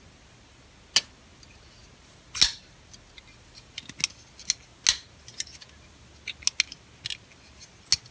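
Todd Begg Bodega flipper knife being flipped open and closed on its IKBS ceramic bearings, giving sharp metallic snaps as the blade swings out and locks up against the titanium lock bar or drops into its detent. There are four main snaps, the middle two loudest, with lighter handling and detent clicks between them.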